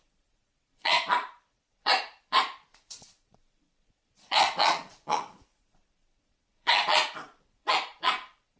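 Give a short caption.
Siberian husky puppy barking at a frisbee.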